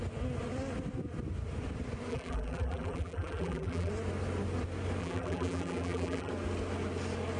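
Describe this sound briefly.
Many honeybees buzzing around the opened hive, a loud, steady drone.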